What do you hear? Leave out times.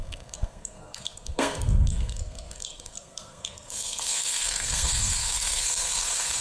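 Water-soaked pieces of elephant foot yam being scraped off a steel plate with a ladle into hot oil in a kadai.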